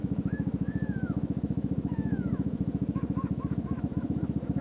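Honda PCX150 scooter's single-cylinder engine idling with an even, rapid low pulse, picked up through a helmet-mounted microphone. Over it, faint children's voices laughing and yelling, with a quick run of short laughs about halfway through.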